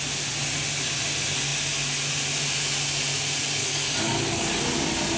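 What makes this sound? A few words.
cut-off machine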